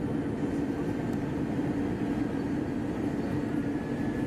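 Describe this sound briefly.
Steady cabin noise inside an Airbus A320-214 with CFM56-5B engines: an even rumble of engines and airflow, with a faint high whine that drifts slightly in pitch.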